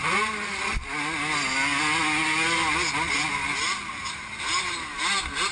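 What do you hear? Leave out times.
Vintage 125cc two-stroke motocross bike engine racing under load, its pitch repeatedly climbing and dropping as the rider works the throttle and gears, with wind rush on the helmet camera.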